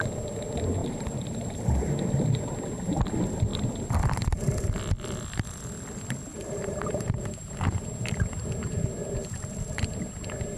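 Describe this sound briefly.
Muffled underwater sound picked up by a camera held below the surface while snorkeling.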